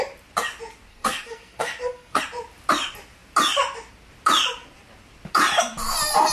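Toddler sobbing in short, gasping, cough-like bursts, about one or two a second, breaking into a longer cry near the end.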